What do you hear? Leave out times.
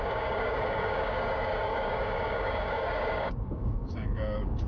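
Car road and engine rumble heard inside the cabin throughout.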